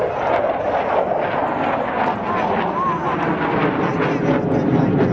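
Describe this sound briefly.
Loud, continuous jet noise from a formation of four military display jets passing overhead, with a swirling, phasing rush as the sound sweeps. It breaks off sharply at a couple of cuts.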